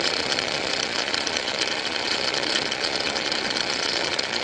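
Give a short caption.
Buell 1125R motorcycle's V-twin engine running at a steady cruise, mixed with wind and road noise at the bike-mounted camera.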